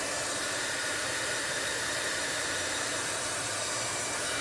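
Handheld dryer blowing steadily with a faint motor hum, drying wet chalk paste on a fabric banner.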